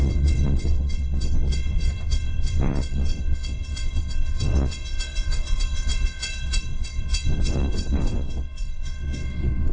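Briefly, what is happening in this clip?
Railroad crossing bell ringing in a fast, even rhythm as the crossing gates come down, over wind buffeting the microphone.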